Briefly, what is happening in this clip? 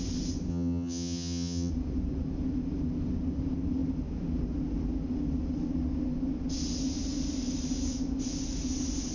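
Gravity-feed compressed-air spray gun hissing in bursts as the trigger is pulled and released: a run of short bursts, a pause.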